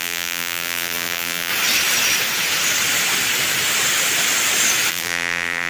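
Compressed air hissing steadily around the air reservoir tank of an Ashok Leyland truck's air brake system. The hiss shifts higher in tone about two seconds in and eases a little after five seconds.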